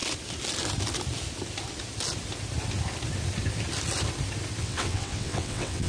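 About five short rustling scrapes as hands handle a cardboard carrying box and a black hook-and-loop (Velcro) strap, over a low steady background rumble.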